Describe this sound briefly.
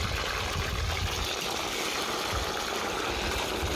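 Hot oil in a kazan sizzling and bubbling hard as a fresh batch of raw potato fries cooks in it.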